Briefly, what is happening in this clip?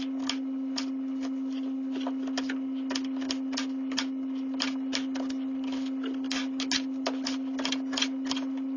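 Kitchen knife chopping peaches on a wooden cutting board.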